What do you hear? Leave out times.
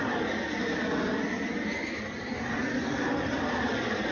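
Propane roofing torch burning with a steady rushing flame as it heats the underside of a torch-down roofing roll to melt it onto the roof.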